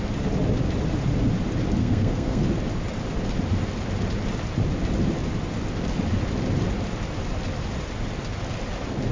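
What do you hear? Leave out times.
Steady rain falling and splashing on a wet surface. It is a continuous hiss with a heavier low-pitched patter that swells slightly now and then.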